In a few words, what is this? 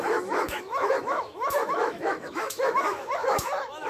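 dog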